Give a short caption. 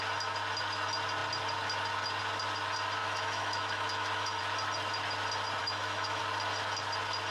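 Metal lathe running steadily, its tool taking a cut along a steel shaft, with a strong even hum under the whine of the drive.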